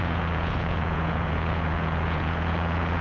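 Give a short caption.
Motor and propeller of a model airplane, heard close up from a camera riding on it, running with a steady hum over a rush of air.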